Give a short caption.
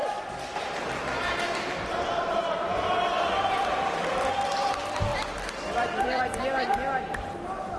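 Indistinct voices calling out across a large, echoing sports hall.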